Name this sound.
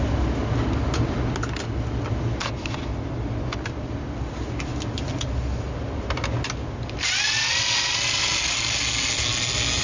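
power screwdriver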